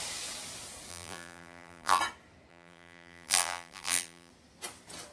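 Sugar and water poured into an aluminium pan, a rushing hiss that fades over about a second and a half. Then steel bowls and a spoon clink sharply against the pan and tray: three loud clinks, and a few lighter ones near the end.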